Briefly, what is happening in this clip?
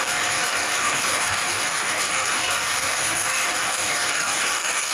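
Fu Shi belt-driven meat grinder running steadily as it grinds hard-boiled Easter eggs.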